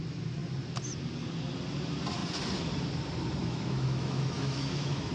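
Old Suzuki Mehran's small three-cylinder petrol engine running steadily just after starting, its pitch dipping slightly in the middle and picking up again near the end. A sharp click about half a second in.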